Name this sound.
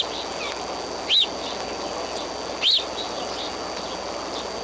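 bald eagle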